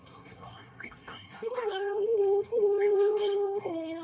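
A dog whining: a few short, high whimpers, then a long, steady whine from about one and a half seconds in.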